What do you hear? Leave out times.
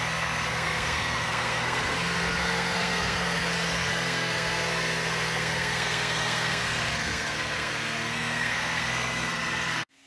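Mazda CX-9's freshly swapped V6 engine idling steadily with a high whine over it, running smoothly after the engine replacement.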